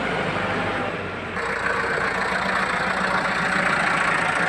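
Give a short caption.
Massey Ferguson 385 tractor's diesel engine running steadily as it hauls a heavily loaded trolley past.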